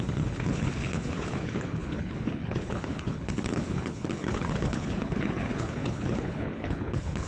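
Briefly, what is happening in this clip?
Fireworks display: many aerial shells bursting in quick succession, a continuous barrage of deep booms and sharp bangs with no let-up.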